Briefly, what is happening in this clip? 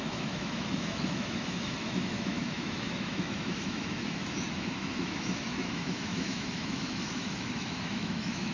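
Steady road traffic noise: a dense low rumble of cars and other vehicles passing on a nearby road, with faint high chirps above it.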